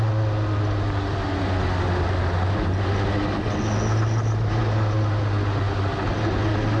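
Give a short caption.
Open-cockpit race car's engine heard onboard, running at low, steady revs as the car rolls slowly.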